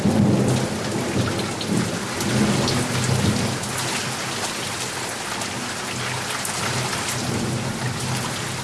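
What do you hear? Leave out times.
Heavy rainstorm: steady rain falling throughout.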